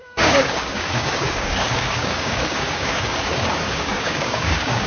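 Steady rush of a flowing stream, starting suddenly about half a second in.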